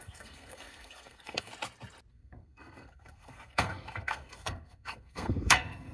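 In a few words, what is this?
kettle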